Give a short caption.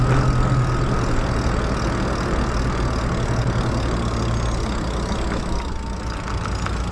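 Electric bike riding along pavement: a steady low rumble of wind and tyres with a faint motor whine that slowly rises and falls in pitch with speed.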